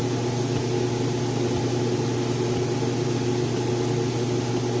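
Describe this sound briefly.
Steady low hum with a faint hiss: room tone, unchanging, with no other sound.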